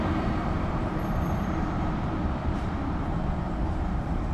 Millennium Park, Chicago, IL, USA - Soundwalk from Lurie Garden to Randolph Street
Soundwalk from Lurie Garden to Randolph Street. Includes sounds of birds and pedestrians in the garden, street traffic, and Grant Park Orchestra concert at Pritzker Pavilion.